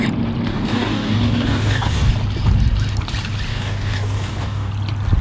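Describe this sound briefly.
An engine running steadily with a low hum.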